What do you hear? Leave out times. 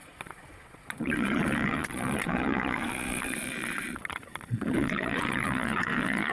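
Scuba diver's exhaled bubbles heard underwater.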